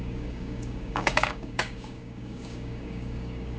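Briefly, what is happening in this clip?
A steady electrical hum runs throughout.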